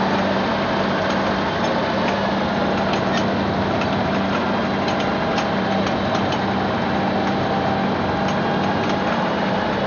FX Tank Mix 1 Speeds-1234
mixture of mechanical sounds. motors clicks and squeaks.
inspired by military tank
motorized, machine, tank, mechanical, squeaky, rolling